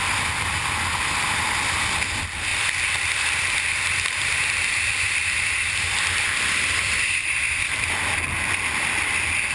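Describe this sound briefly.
Engine and airflow noise inside a Pilatus Porter jump plane's cabin.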